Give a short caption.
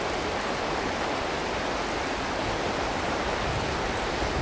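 River water running steadily over a stony bed: an even, unbroken rushing hiss.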